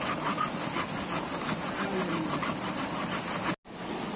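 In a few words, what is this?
knife on wood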